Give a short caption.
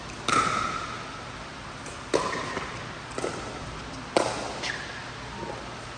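Pickleball rally.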